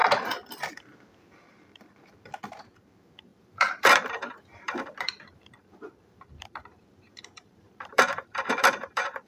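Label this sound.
toy train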